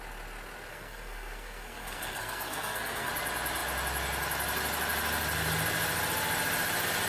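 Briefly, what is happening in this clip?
Cummins DMF14HZ six-cylinder diesel engine of a KiHa 47 railcar idling steadily.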